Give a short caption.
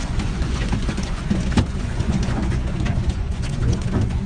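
Water from a deck hose splashing onto cod in a net chute, with scattered sharp splashes and knocks, over the steady rumble of the fishing boat's engine.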